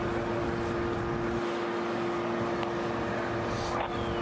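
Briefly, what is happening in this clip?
Fire truck's diesel engine running steadily, a constant drone with a strong steady hum in it.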